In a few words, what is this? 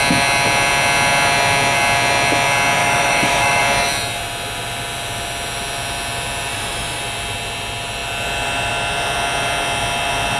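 heat gun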